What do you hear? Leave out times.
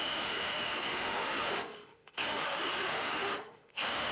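Cordless drill with a twist bit drilling through a spot weld in a car's sheet-steel radiator support: the motor whines over the grind of the bit in the steel.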